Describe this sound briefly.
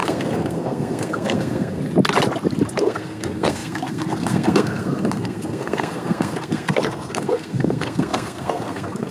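Wind buffeting the microphone and water slapping against the hull of a small open fishing boat, with scattered knocks and clatter as a fisherman hauls a rope in over the side by hand. A faint steady hum comes and goes in the background.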